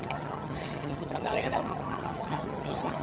Oyonnax, France - Lac Genin (Oyonnax - Ain)
Lac Genin (Oyonnax - Ain)
Dernier week-end avant la rentrée scolaire
Le soleil joue avec les nuages, la température de l'eau est propice aux baignades
la situation topographique du lac (dans une cuvette) induit une lecture très claire du paysage sonore.
ZOOM F3 + Neuman KM184
28 August 2022, ~12:00